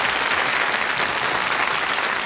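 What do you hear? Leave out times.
Studio audience applauding.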